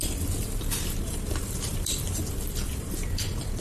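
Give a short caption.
Eating sounds: scattered soft clicks and smacks of chewing and of fingers mixing rice and pork curry on plates, over a steady low hum.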